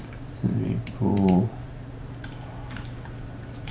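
Computer mouse and keyboard clicks: a handful of sharp single clicks spaced irregularly, over a low steady electrical hum.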